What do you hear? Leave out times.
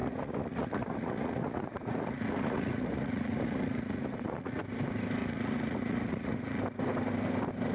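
Vehicle on the move, heard from inside or on board.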